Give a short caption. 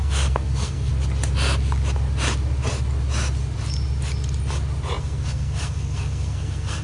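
A Labrador retriever chewing and mouthing a plush toy: irregular wet clicks and smacks from its jaws and teeth, with panting breaths, over a steady low hum.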